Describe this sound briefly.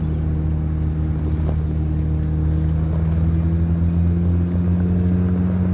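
R53 Mini Cooper S supercharged 1.6-litre four-cylinder heard through a one-ball aftermarket exhaust at low speed in 2nd gear.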